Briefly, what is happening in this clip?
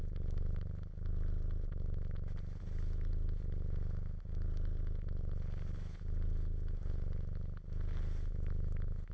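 A cat purring steadily and close up.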